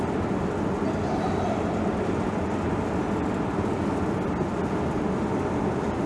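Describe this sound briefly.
Long station escalator running: a steady mechanical rumble with a faint hum.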